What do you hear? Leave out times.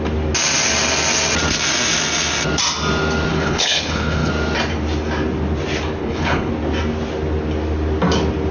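Steel fabrication sounds in changing short takes.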